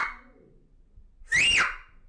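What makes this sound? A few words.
whistle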